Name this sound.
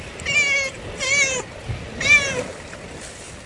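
animal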